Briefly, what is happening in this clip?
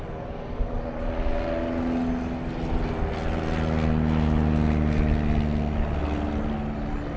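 Piston engine and propeller of a light high-wing taildragger flying low overhead.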